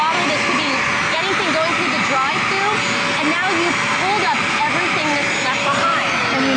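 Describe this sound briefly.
Bissell Spot Clean Pro portable carpet deep cleaner running, a steady motor whine with rushing suction as its hand tool is drawn over a carpet mat.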